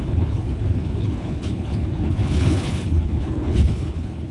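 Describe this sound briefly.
Cabin noise inside a 2015 Nova Bus articulated city bus pulling away from a stop and driving on: a steady low engine and road rumble that swells as it gets under way, with a few brief clatters from the bus body.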